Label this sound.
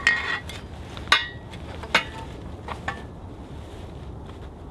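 cot poles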